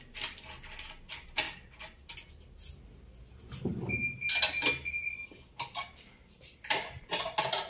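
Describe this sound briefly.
Hand tools working the threaded screw of a steel bushing extractor.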